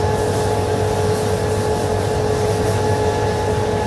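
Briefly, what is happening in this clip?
Hot-water pressure washer running steadily: a motor and pump drone with several held tones.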